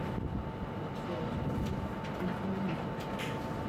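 Steady workbench room noise: a low rumble with a constant thin whine and a few small scattered clicks.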